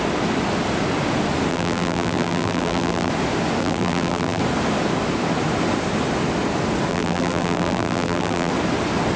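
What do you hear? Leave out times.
The Rhine Falls rushing and churning: the loud, steady, unbroken noise of a huge volume of water crashing over the rocks.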